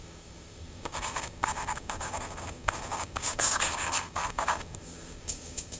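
Marker pen writing, a quick series of short scratchy strokes as letters are drawn, starting about a second in, over a steady low hum.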